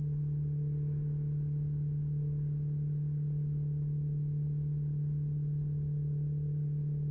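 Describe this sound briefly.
Mercury 60/40 jet outboard driving an aluminium jon boat at a steady cruise.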